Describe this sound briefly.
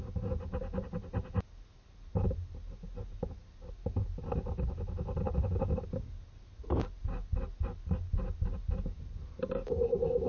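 Hardened old thermal paste being scraped and rubbed off a CPU and a copper heatsink plate with a metal pick and cotton buds, in quick repeated strokes. A steady hum runs under it and cuts in and out abruptly.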